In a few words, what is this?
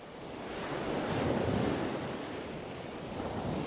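ocean waves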